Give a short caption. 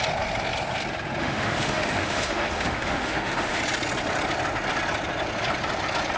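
Class 33 diesel locomotive's Sulzer eight-cylinder engine working under power as it hauls a passenger train past.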